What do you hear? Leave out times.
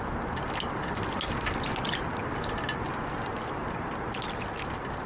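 Water fountain running: steady splashing water with many small, sharp drips and droplet splashes.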